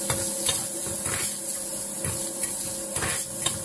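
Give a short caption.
A metal spatula stirring and scraping rice as it fries in a pan, with a steady sizzle and many small clicks of metal on the pan.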